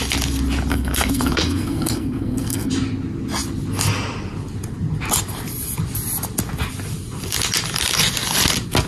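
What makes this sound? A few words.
plastic sleeve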